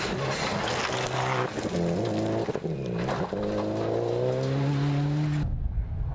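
Subaru Impreza rally car's flat-four engine at high revs on gravel, its pitch climbing and dropping through gear changes, over the hiss of tyres sliding and throwing stones. About five and a half seconds in it gives way abruptly to a low rumble.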